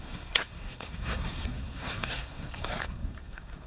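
Footsteps swishing and crunching through dry moorland grass and heather, about half a dozen irregular steps, over a low rumble of wind on the microphone.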